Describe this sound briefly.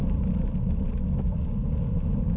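Cyclocross bike ridden over rough off-road ground: a loud, steady rumble of wind and ground vibration on a bike-mounted camera.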